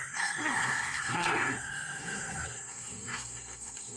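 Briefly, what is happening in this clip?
Two dogs play-fighting, with rapid short bursts of growling and barking as they bite at each other.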